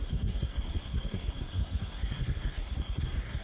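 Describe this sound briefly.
A house gecko (cicak) calling.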